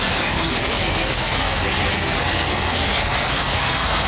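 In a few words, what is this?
city ambience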